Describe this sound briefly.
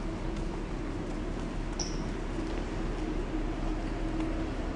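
Airport terminal ambience heard while walking: a steady low hum with a murmur of distant voices.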